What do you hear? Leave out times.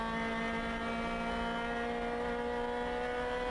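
In-car sound of a 2008 Honda Civic Si race car's 2.0-litre four-cylinder engine at full throttle.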